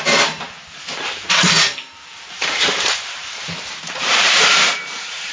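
Sheet-metal clanks and scrapes as the fold-out steel legs of a Winnerwell Nomad Medium wood stove are fitted: a quick run of clatters, a few separate scrapes, and a longer scrape near the end.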